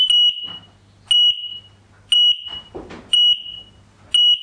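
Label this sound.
smoke alarm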